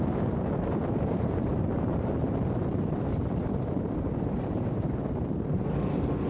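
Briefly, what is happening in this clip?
1972 Ford Bronco race truck driving off-road at speed: the engine runs steadily under a dense rumble of wind and road noise, its note shifting a little in pitch now and then.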